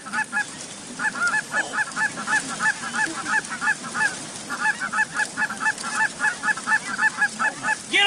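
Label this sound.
goose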